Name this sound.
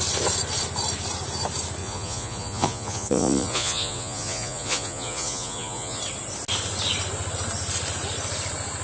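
insects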